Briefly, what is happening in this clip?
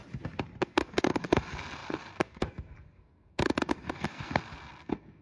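Fireworks display: a steady run of shell bursts booming one after another, each bang trailing off.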